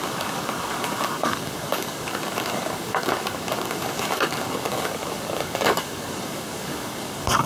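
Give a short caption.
Handling noise: scattered clicks and crinkles as a clear plastic blister package and the phone filming it are moved about.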